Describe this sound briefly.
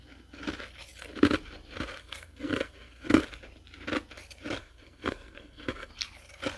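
Close-up chewing of dry, flaky freezer frost.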